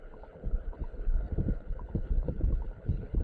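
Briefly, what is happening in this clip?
A waterfall pouring into a pool, a steady hiss.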